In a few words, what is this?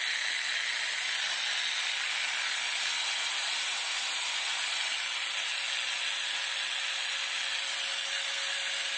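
angle grinder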